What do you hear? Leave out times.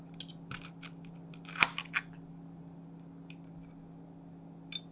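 Knife and fork scraping and clinking on a ceramic plate while cutting a charred piece of chicken, with scattered sharp clinks.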